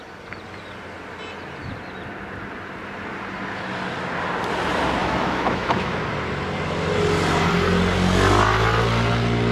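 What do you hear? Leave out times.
Road traffic: motor vehicles passing by one after another, their engine notes rising and falling as they come and go.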